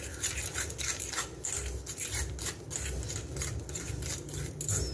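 Spoon stirring mashed banana with sugar and yeast in a glass bowl: a quick, uneven run of scrapes and clinks of the spoon against the glass.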